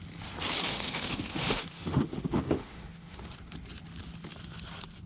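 Rustling and a few light clicks of hands handling fishing line and a metal jig while rigging a rod, with a longer rustle in the first half and scattered small clicks after.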